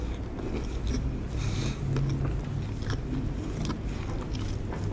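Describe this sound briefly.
Close-miked chewing of a bite of margherita pizza: soft crunches and crackles of the crust, with wet mouth clicks all through.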